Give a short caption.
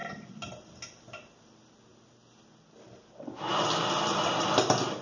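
Bathroom sink tap running into the basin.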